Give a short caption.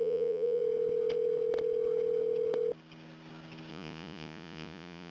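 Telephone line as a call is placed.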